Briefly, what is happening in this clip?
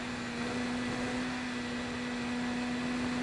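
Brushless electric motor and 10x5 propeller of an RC trainer plane in flight, heard from an onboard camera.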